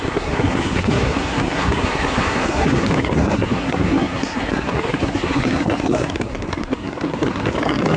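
Wind buffeting the microphone over the steady rumble of a moving road vehicle, filmed from an open window.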